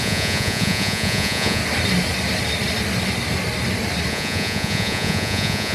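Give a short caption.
Steady rumble of a Shay-hauled passenger train running along the track, heard from an open car.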